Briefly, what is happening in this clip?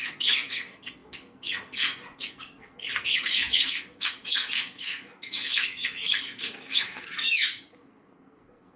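Budgerigar chatter: a busy warble of rapid short chirps, clicks and squawks.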